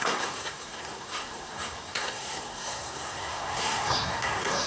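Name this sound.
parts handling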